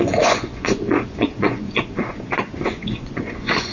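A person biting into food and chewing it close to the microphone: faint, irregular wet clicks and crunches of the mouth, several a second.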